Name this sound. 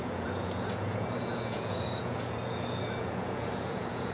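insect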